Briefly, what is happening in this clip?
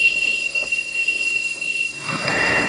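Soft chime tones.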